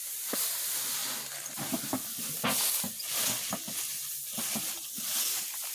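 Threshed rice grain scooped with a metal can and poured into a woven plastic sack: hissing rushes of pouring grain among irregular scrapes and clicks of the can and rustles of the sack, loudest about two and a half seconds in.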